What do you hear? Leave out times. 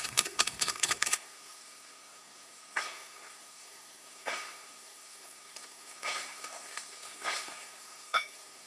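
Wire whisk beating a yellow mixture in a glass bowl.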